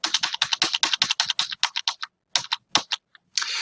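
Typing on a computer keyboard: a quick run of keystrokes for about two seconds, a short pause, then a few more keystrokes.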